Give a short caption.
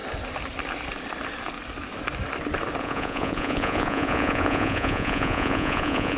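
Mountain bike rolling on a dirt trail.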